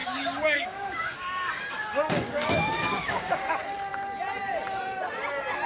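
People's voices calling and shouting without clear words. Two sharp knocks sound about a third of a second apart, roughly halfway through.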